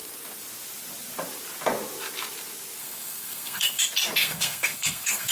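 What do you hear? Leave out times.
Hamster stirring and digging in loose wood-shaving bedding: scattered soft rustles and ticks.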